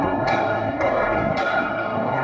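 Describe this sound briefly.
Full peal of church bells, mostly Johann Hahn bells cast in Landshut in 1947, with the largest tuned to A-flat, all swinging at once. Strikes fall thick and irregular over a steady wash of overlapping ringing tones.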